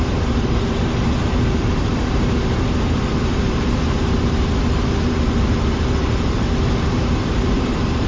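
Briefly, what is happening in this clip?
Helicopter in steady cruising flight, heard from inside the cabin: a loud, unchanging drone of engine and rotors with a constant hum.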